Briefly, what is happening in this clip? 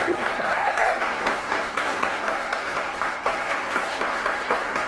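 Audience applauding steadily.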